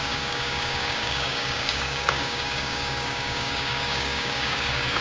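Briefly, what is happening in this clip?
A wok of liquid bubbling at a hard, steady boil over a commercial gas burner, with the burner's steady low hum underneath.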